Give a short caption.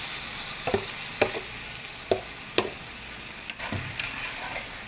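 Marinated beef frying in oil and garlic in a cast-iron skillet.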